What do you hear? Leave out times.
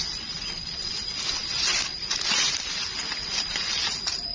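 Dry eucalyptus leaves and grass rustling and crunching in irregular bursts as gloved hands dig and cut mushrooms out of the leaf litter with a knife. A thin, steady high-pitched tone runs behind.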